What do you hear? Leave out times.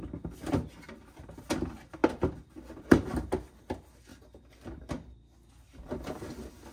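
Plastic inner fender liner being flexed and pushed into a truck's wheel well: irregular knocks, scrapes and clicks of plastic on plastic and metal.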